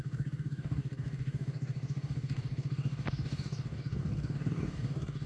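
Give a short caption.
Small commuter motorcycle engine running at low, steady revs, with a rapid, even exhaust pulse.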